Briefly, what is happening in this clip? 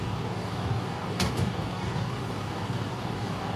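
Fire engine's diesel idling steadily.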